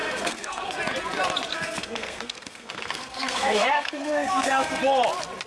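Indistinct voices talking and calling out, with no words clear enough to make out, and a few faint sharp clicks.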